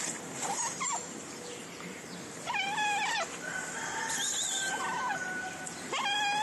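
Calico cat meowing for food: a short call about half a second in, then two longer meows about three seconds apart.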